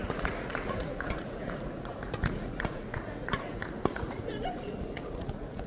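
Badminton rackets striking the shuttlecock in a rally: sharp, irregular smacks, the loudest at the very start, with quick footsteps on the court, over a murmur of voices in a large sports hall.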